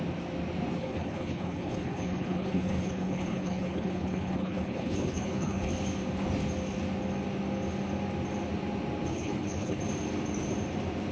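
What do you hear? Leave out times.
Scania K230UB city bus heard from inside the passenger saloon while driving.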